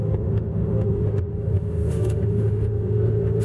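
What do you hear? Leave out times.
Heffner twin-turbo Lamborghini Gallardo V10 heard from inside the cabin, droning steadily while cruising.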